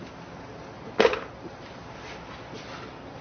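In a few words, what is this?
cutting board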